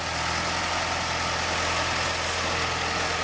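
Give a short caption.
John Deere 650G crawler dozer's diesel engine running steadily as the machine drives along on its tracks.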